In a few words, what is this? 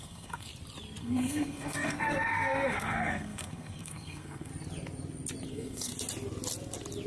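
rooster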